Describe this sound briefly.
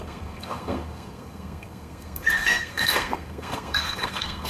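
Metal spoon and chopsticks clinking against dishes and a stone pot of soup while eating.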